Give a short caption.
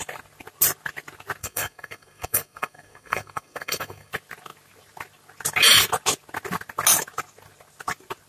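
Scattered soft crackles and rustles of sweet basil leaves being handled and dropped into a pot of curry.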